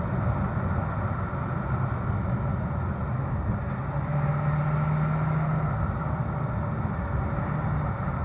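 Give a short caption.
Ferrari California's V8 exhaust at light, steady cruising revs under a constant rumble of tyres on a rough road surface. It is heard from a camera mounted on the car's rear.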